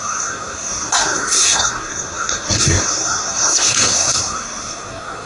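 Two cats, a Sphynx and a tabby kitten, scuffling on a bed: scattered rustles of the bedsheet and a few soft thumps, the loudest about three and a half seconds in.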